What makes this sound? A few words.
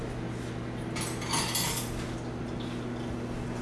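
dishes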